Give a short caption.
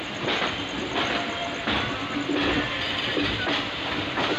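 Wheels of a moving passenger train clattering over the track, heard from an open coach doorway: an uneven run of sharp clacks over a steady rumble.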